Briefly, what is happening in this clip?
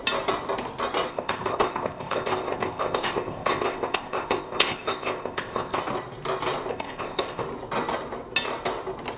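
Antique platen job press with a round ink disc and large flywheel running, its rollers, gears and platen linkage making a continuous fast clatter of clicks.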